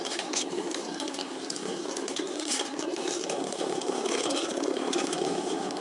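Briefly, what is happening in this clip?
A stiff brush scrubbing a dirty laptop logic board and keyboard in short, scratchy strokes.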